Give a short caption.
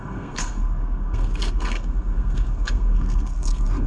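Spoon scraping and tapping in an aluminium foil tray of baked corn cheese: a string of short clicks and crackles.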